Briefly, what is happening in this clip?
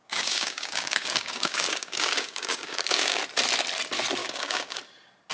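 Plastic bags of wrapped hard candies crinkling as they are handled and packed into a wooden drawer, in long stretches with short pauses.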